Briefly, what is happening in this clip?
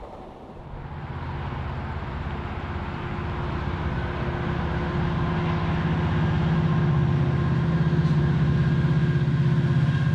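GO Transit diesel commuter trains passing close by. First a locomotive's engine drone under an evenly repeating ringing, like a bell.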